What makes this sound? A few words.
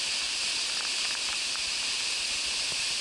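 river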